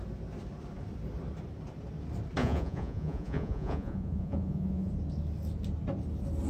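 The plastic rear housing of a CRT monitor being fitted over its chassis: one sharp knock about two seconds in, then several lighter plastic clicks and taps, over a steady low hum.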